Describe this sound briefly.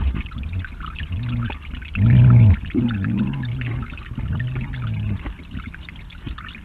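Steady trickle of water from a small garden fountain into a pond.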